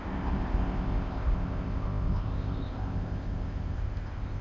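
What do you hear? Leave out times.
Passing car traffic: cars driving through the intersection close by, giving a steady rumble of engines and tyres.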